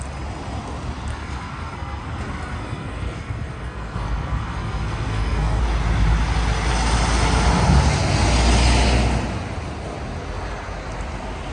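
A vehicle passing on a nearby road, building over a few seconds to a peak and falling away sharply about nine seconds in, over a steady rumble of wind on the microphone.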